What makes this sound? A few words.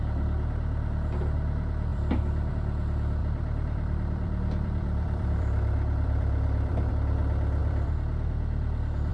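excavator engine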